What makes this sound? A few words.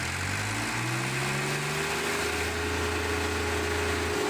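tractor engine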